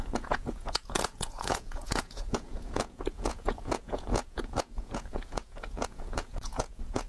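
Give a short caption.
Close-miked biting and chewing of chocolate-coated ice cream, the hard chocolate shell crunching and crackling in many quick, crisp cracks.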